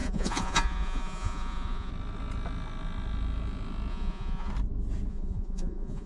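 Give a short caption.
Inside a 1990 Mercedes-Benz 230CE coupe.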